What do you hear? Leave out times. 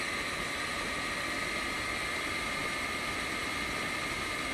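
RC truck's motor and drivetrain whining as it drives over rough dirt and gravel.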